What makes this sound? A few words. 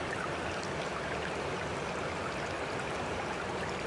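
stream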